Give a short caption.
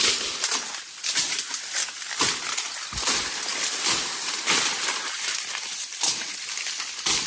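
Feet and bodies pushing through dense forest undergrowth.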